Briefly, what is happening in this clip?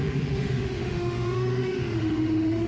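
Motors and propellers of a Darwin 7-inch FPV quadcopter whining, as heard through its own onboard camera, the pitch wavering up and down as the throttle changes.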